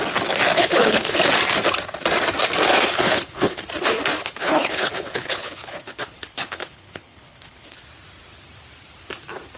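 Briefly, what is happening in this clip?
Latex twisting balloons rubbing, squeaking and crinkling as they are handled and twisted.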